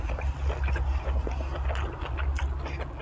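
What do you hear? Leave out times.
A person chewing and biting food close to the microphone, with many small irregular wet clicks, over a steady low hum.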